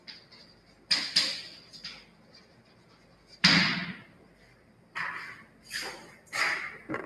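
Chalk knocking and scraping on a blackboard as words are written, with separate sharp knocks and thuds. The loudest comes about three and a half seconds in, and a cluster of thumps follows near the end.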